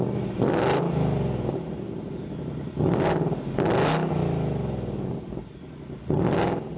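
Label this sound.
car engine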